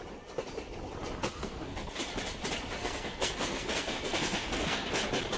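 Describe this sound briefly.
Pakistan Express passenger coaches running along the track, heard from an open window beside the wheels: a steady rumble with the wheels clattering over rail joints.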